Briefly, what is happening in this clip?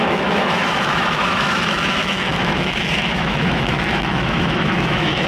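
Twin Pratt & Whitney F100 turbofan engines of F-15D Eagle fighter jets running at takeoff power on the runway, with the afterburners lit for the takeoff roll. The sound is a loud, steady jet noise with a whining tone through it.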